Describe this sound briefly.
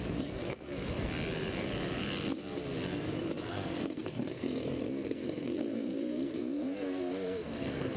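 1989 Honda CR500's two-stroke single-cylinder engine under hard riding, heard from on board the bike. The engine revs rise and fall again and again as the rider accelerates and backs off.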